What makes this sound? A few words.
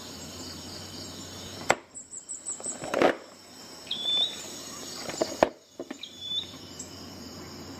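insects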